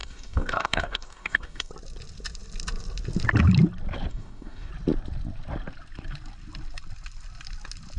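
Muffled underwater water noise through an action camera's waterproof housing: irregular gurgling and sloshing surges with scattered short clicks.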